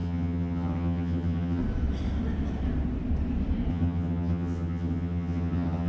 Sygrou-Fix metro station, Neos Kosmos, Athens - station ambience
the departing metro trains at Sygrou-Fix station produce at remarkable deep drone after they've left the station
(Sony PCM D50, Primo EM172)
Athina, Greece, 5 April 2016, ~20:00